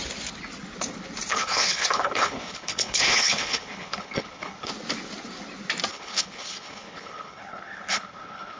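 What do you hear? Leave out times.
Rustling and crackling of leaf thatch and bamboo strips being handled and tied.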